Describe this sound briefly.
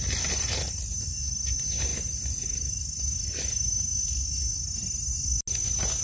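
Steady high-pitched drone of forest insects.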